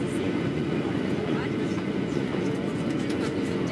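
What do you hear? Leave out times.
Steady cabin noise inside a Boeing 737-800 in flight, heard from a window seat over the wing: a loud, even rumble of airflow and the CFM56 engines, unchanging throughout.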